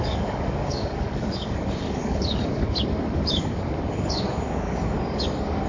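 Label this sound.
bird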